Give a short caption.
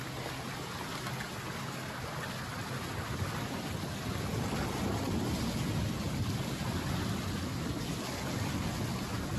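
Boat under way at low speed.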